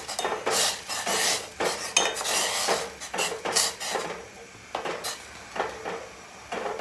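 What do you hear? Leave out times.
A steel spoon scrapes and clinks against a stainless-steel pot while stirring jaggery to dissolve it in boiling water.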